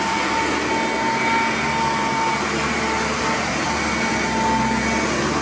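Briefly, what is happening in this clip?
Sanitaire commercial upright vacuum running steadily as it is pushed over carpet, with a steady motor whine.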